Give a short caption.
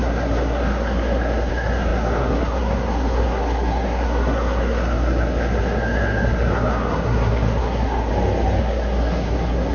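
A distant emergency-vehicle siren wailing.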